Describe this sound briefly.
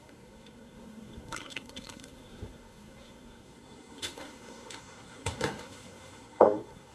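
Ladle scooping chicken curry from a clay pot.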